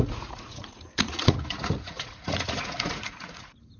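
A cooler lid is handled and a caught bluegill goes into the cooler, with knocks and a washy sloshing of water inside. The clatter stops suddenly about three-quarters of the way through, leaving faint bird chirps.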